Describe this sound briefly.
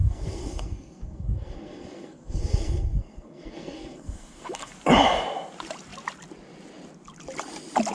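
Gusty wind buffeting the microphone.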